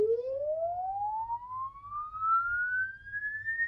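Audio test sweep: a single sine tone gliding smoothly upward from a low note to a high whistle of about 2 kHz, played from an online frequency-sweep generator through channel 5 of an LD Zone 622 rack mixer to a speaker. A low hum runs underneath.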